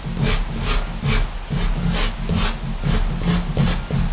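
A pastel stick rubbed across velour paper in short back-and-forth strokes, about two or three a second, as the shading is faded out.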